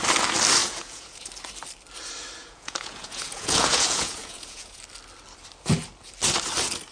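Crinkling and rustling of dry, papery garlic bulb skins as the bulbs are handled, coming in several short bursts, with a soft knock about six seconds in.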